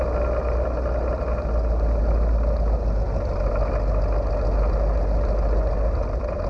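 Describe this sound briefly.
The VL Viima II biplane's Siemens-Halske Sh 14A seven-cylinder radial engine running steadily at low power as the biplane taxis.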